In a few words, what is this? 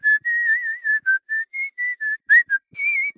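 whistling, geese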